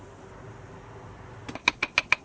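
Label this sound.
hand saw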